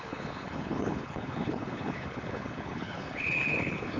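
Outdoor ambience of faint distant voices, then a single short blast of an umpire's whistle about three and a half seconds in.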